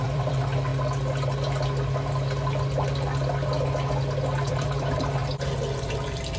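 Attwood 12-volt live well pump running with a steady low hum, water splashing as it recirculates into the live well. The hum weakens about five and a half seconds in while the pump is still working trapped air out.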